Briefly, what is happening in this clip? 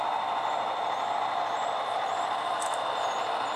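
O-scale model trains running on the layout's track: a steady rumble and whir of wheels and motors.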